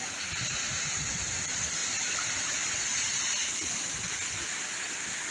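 Ocean surf: small waves breaking and washing up the sand around wooden pier pilings, a steady rush of water.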